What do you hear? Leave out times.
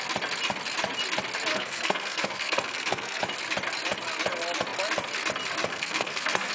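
Antique stationary flywheel gas engine running steadily, an even, rapid train of sharp exhaust beats. The small three-horsepower engine is a continuous-run type, firing on every cycle rather than hitting and missing.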